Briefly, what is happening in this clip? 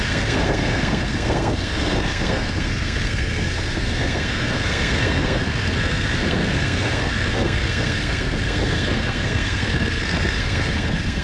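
Adventure motorcycle engine running steadily while riding a dirt track, with a continuous rush of wind and road noise over the microphone.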